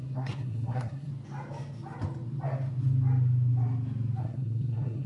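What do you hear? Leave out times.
A dog barking repeatedly in short calls, over a steady low hum.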